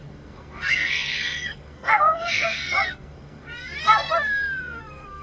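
A cat yowling in several bursts: two harsh, hissy calls in the first three seconds, one long falling meow about four seconds in, and a short pair of calls at the end.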